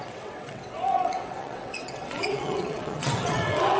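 A volleyball being struck by hands and arms during a rally: a few sharp hits, the loudest about a second in, with players calling out in a large arena.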